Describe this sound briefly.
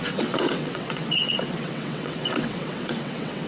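Scattered light clicks and taps of a plastic solvent-cement bottle and fingers against acrylic panels as cement is run along an inside joint of the box.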